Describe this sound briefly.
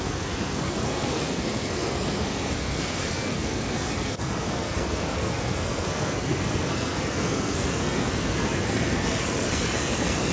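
Floodwater of the Chenab river rushing through the open gates of the Head Marala barrage, a loud, steady rushing of churning water around the bridge piers.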